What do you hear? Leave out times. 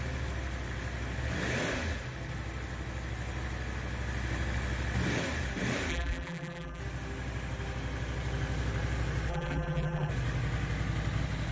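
Yamaha YZF-R1M's crossplane inline-four engine idling steadily in neutral.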